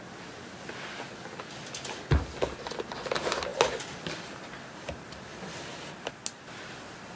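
Cordovan leather dress shoes being handled by hand on a table: a few light knocks, taps and rustles, the loudest a dull thump about two and a half seconds in, over faint room tone.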